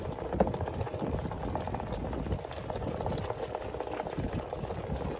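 Onewheel Pint's electric hub motor humming steadily as the board rolls over wet ground, with tyre noise and low rumble underneath and a few light clicks.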